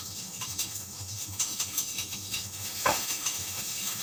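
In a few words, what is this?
frying pork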